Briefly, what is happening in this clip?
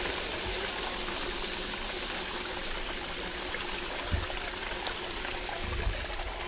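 Steady rush of running water, as from a small stream or garden water feature.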